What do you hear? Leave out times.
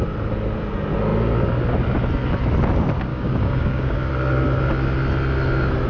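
Yamaha Aerox scooter's single-cylinder engine running steadily at a cruise of about 70–75 km/h, with heavy wind rushing over the microphone.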